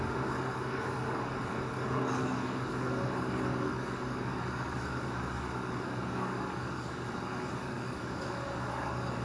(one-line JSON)
{"title": "Rue Saint-Urbain, Montréal, QC, Canada - Quieter street, Heli and pigeons", "date": "2021-08-18 17:09:00", "description": "st Urbain St, Zoom MH-6 and Nw-410 Stereo XY", "latitude": "45.52", "longitude": "-73.59", "altitude": "67", "timezone": "America/Toronto"}